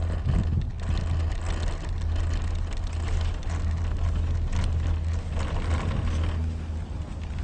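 Steady wind rumble on the microphone of a rider on a Doppelmayr detachable quad chairlift, with rolling and rattling from the haul rope and chair grip running over the tower sheaves as the chair passes a lift tower about midway.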